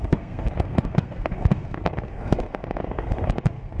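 Aerial firework shells bursting in rapid, irregular succession, several sharp bangs a second over a continuous low rumble of booms.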